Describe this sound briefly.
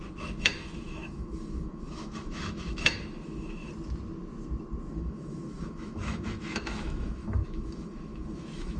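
Kitchen knife slicing strawberries on a ceramic plate: soft scratchy cutting, with three sharp clinks as the blade meets the plate, each ringing briefly.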